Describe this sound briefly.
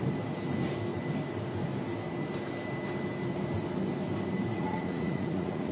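Interior of a CAF Urbos 3 tram's driver's cab while it runs along street track.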